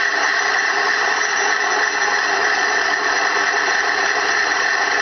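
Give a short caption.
Metal lathe boring the inside of a bronze sleeve blank: a steady cutting noise with a high, steady tone on top.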